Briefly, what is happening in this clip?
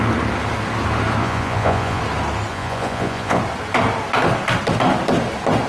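A steady hiss with a low hum.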